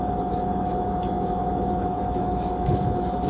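A steady electrical hum, with a few faint, soft scrapes of a silicone spatula against a small skillet as it is worked around the edge of a fluffy egg-white omelet.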